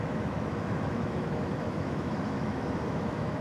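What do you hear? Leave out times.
Harbour tug's diesel engine running as it moves a barge on the river: a steady, noisy drone.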